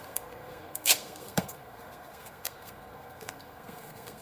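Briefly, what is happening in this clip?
Cut glass wine bottle halves clinking and knocking together.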